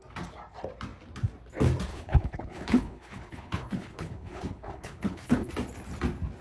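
A large fluffy dog whining and grumbling in short, broken sounds, with frequent clicks running through it.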